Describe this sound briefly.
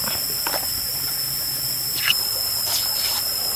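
Steady high-pitched insect drone.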